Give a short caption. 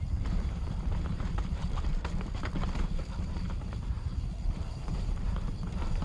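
Yeti SB6 mountain bike riding down a dirt singletrack: wind buffeting the camera microphone with a heavy low rumble, tyres on dirt, and the chain and frame rattling and knocking over bumps.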